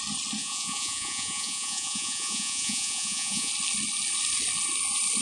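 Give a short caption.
Vegetables sizzling in oil in an aluminium kadai, a steady hiss.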